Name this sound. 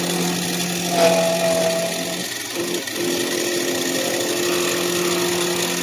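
milling machine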